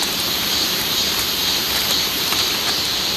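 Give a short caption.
A pot of ramyeon boiling hard on a Soto WindMaster gas canister stove: a steady hiss of the burner and bubbling broth.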